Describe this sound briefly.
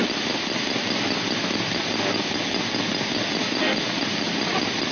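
PSB-7 spirit box sweeping the AM band.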